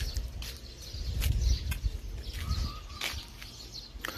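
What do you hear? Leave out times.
Birds chirping in short, scattered high calls, over a low intermittent rumble on the microphone.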